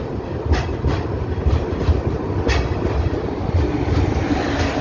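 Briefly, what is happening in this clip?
Passenger train running over the Jamuna bridge, heard at an open coach window: a steady rumble of wheels on rail with repeated clicks over the rail joints.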